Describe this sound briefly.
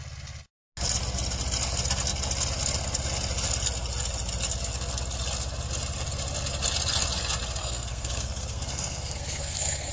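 Mahindra Jivo 305 compact tractor engine running under load while its Shaktiman reverse-forward rotavator churns dry soil, with a steady low drone under a dense clattering rattle of blades, clods and stubble.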